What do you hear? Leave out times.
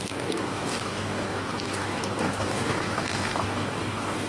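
Close-miked chewing and mouth sounds of a person eating a rice meal, with frequent small wet clicks and occasional crunches.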